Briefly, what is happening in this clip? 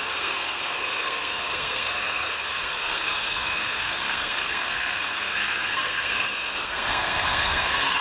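Angle grinder with a segmented diamond blade cutting through concrete paving blocks: a continuous grinding whine, its sound shifting several times as the blade bites into the stone and eases off.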